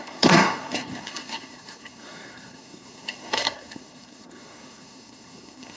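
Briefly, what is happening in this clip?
A VHS cassette and its plastic clamshell case being handled.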